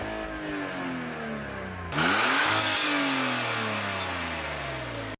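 Car engine revved twice while parked: each time the pitch climbs quickly and then falls slowly back over about two seconds. The second rev comes about halfway through, and the sound cuts off suddenly near the end.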